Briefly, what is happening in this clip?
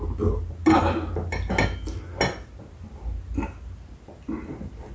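Eating and tableware sounds.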